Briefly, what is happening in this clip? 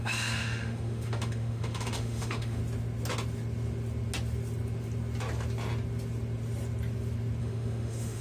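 Eating sounds over a steady low electrical hum: scattered clicks and clinks of spoons on bowls, with a few short slurps of soup.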